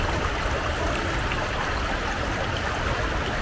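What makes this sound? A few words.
stream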